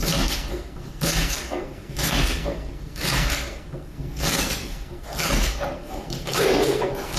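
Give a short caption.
Kitchen knife cutting celery stalks into small pieces on a cutting board.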